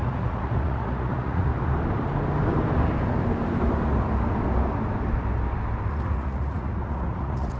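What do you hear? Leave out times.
Steady road traffic noise, a continuous low rumble and hiss with no distinct events.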